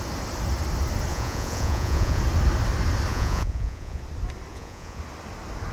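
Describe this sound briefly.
Boeing 737 jet engines rumbling on the runway, with strong wind buffeting the microphone.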